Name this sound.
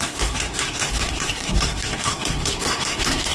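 whisk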